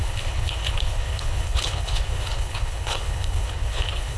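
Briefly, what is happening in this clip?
Screwdriver working the terminal screws of miniature circuit breakers (MCBs) as wires are clamped in: scattered small clicks and scrapes of metal on plastic.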